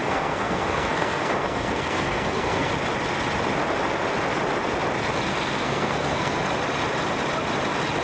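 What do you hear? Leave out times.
Steady engine hum with road and wind noise from a motor vehicle moving at cycling speed.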